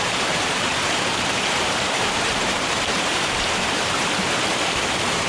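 Small mountain stream rushing over rocks and boulders: a steady sound of running water.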